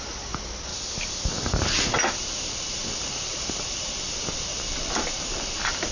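Scattered light clicks and knocks of parts being handled on a VW 020 transmission while its fifth-gear cover and gasket are refitted over the dowels. The loudest knocks come about two seconds in and again near five seconds, over a faint steady hiss that starts about a second in.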